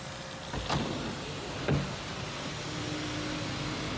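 Electric panoramic sunroof of a 2020 Kia Sportage being opened: two sharp clicks about a second apart, then the sunroof motor hums steadily from about two and a half seconds in as the glass panel slides back.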